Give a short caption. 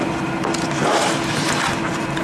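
Pages of a softcover book being turned and handled: soft papery swishes with scattered light ticks.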